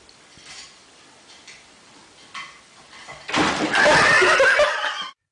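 A clatter about three and a half seconds in, then loud, shrill cries with a wavering pitch for about a second and a half, cut off suddenly.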